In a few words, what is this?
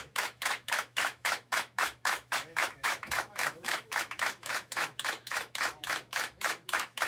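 crowd clapping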